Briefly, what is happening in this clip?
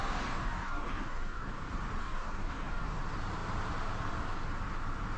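Steady engine, tyre and wind noise inside the cabin of a first-generation Toyota Yaris cruising at road speed.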